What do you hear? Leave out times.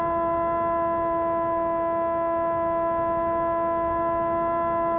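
Electric motor and propeller of an FPV model aircraft in flight at constant throttle, heard through the onboard camera's microphone: a loud, steady whine with a stack of overtones, holding one pitch throughout.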